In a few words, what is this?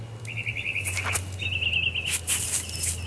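bird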